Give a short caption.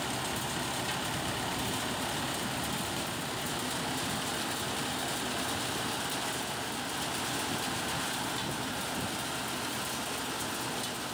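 Geeta groundnut thresher running at working speed as vines are fed in, together with the Mahindra 415 DI tractor's diesel engine that drives it: a loud, steady mechanical din.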